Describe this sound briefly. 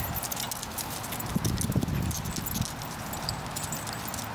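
A Saluki and a German Shepherd play-wrestling on grass: scuffling, with irregular thumps of paws and bodies.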